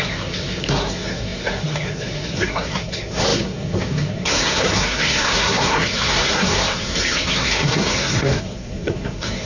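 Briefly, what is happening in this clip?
Water running from a tap into a kitchen sink.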